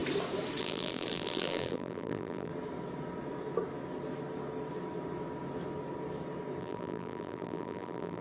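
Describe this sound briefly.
Ikon open-comb safety razor with a fresh Lord blade scraping through lathered stubble in many short strokes, over a steady background hum.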